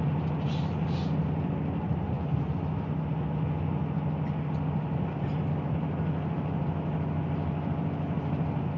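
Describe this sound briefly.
Cabin sound of a 2009 Kia Granbird Sunshine coach cruising on its Powertec 425 PS inline-six VGT turbodiesel: a steady low engine drone over tyre and road noise, in a tunnel.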